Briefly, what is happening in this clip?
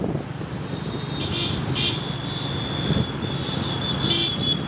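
A motorcycle ridden through traffic, its engine running under steady road and wind noise.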